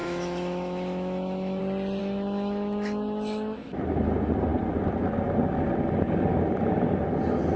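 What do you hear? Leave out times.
A race car's engine accelerating.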